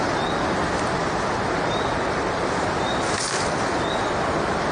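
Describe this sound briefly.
Woodland ambience.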